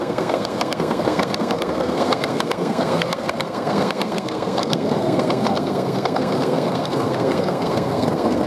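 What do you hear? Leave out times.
0 gauge model train running on the layout: the locomotive's electric motor whirring and the wheels clicking rapidly over rail joints and pointwork, over the steady murmur of a crowded hall.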